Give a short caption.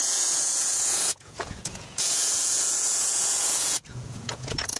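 Wire-feed (MIG) welding arc on steel: a few short crackling bursts from tack welds first.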